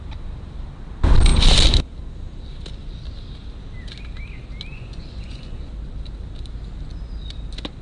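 Great spotted woodpecker at a plastic seed tray: scattered sharp taps of its bill, with a loud rush of noise lasting under a second about a second in, and faint bird chirps about halfway through.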